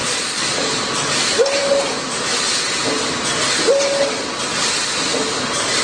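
Welded wire mesh production machine running in its cycle, over a steady hiss. About every two and a quarter seconds comes a click and a short motor whine that rises quickly and then holds, three times.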